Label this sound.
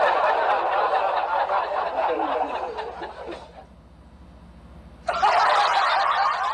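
laughter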